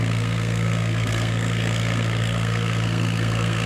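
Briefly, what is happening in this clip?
Antique farm tractor engine running loud and steady.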